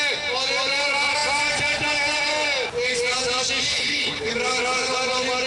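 A man's raised, high-pitched voice speaking into a microphone, going almost without pause.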